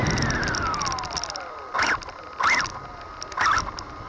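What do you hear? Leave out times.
RC car's 3650 brushless motor heard from the onboard camera: a whine over loud road noise at speed.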